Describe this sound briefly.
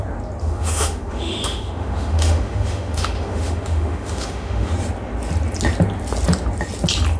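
Fingers mixing and mashing rice with a vegetable curry on a plate, giving scattered soft wet clicks and squishes over a steady low hum.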